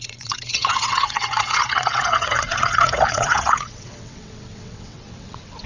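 A drink poured from a bottle into a glass, a splashing pour lasting about three seconds that stops abruptly about three and a half seconds in.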